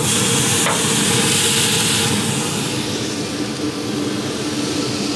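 Thick bone-in ribeye steak sizzling on very hot grill grates, a loud hiss that starts suddenly as the meat is laid down, over a steady low hum.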